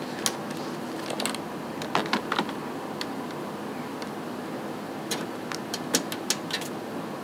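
Scattered light clicks and taps of cable plugs being handled and pushed into a PC's rear USB ports, over a steady low room hum.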